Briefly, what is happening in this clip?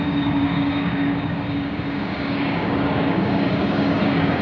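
Jet airliner turbofan engines running at taxi power: a steady roar with a strong low hum.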